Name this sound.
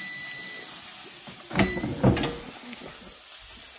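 air fryer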